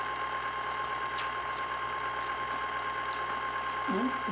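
Electric fountain machine pumping thick cheese sauce, its motor running with a steady whirr and a constant whine. It is loud enough that talk has to carry over it.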